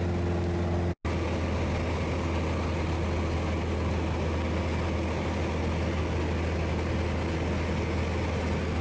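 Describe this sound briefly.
Piston engine and propeller of a Piper single-engine light airplane droning steadily in flight, heard from inside the cabin.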